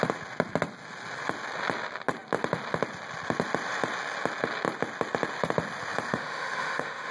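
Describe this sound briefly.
Fireworks going off.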